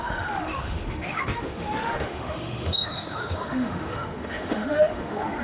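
Children's voices shouting and chattering around a basketball game, with one short, shrill referee's whistle blast about two and a half seconds in.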